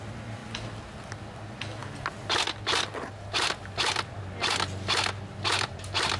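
Footsteps crunching through dry grass and brush: about eight steps at roughly two a second, starting about two seconds in.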